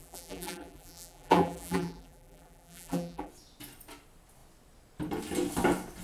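White flat-pack kitchen cabinet panels being handled and set down, with a few separate knocks and then a longer clatter of knocking and scraping in the second half.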